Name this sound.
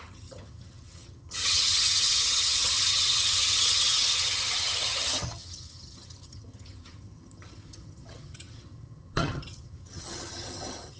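water tap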